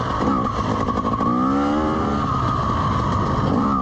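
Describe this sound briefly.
TM EN300 two-stroke enduro dirt bike engine running under a rider, its revs rising and falling over and over as the throttle is worked.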